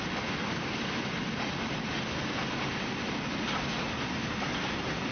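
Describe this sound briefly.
Freight train of covered goods wagons rolling past at speed.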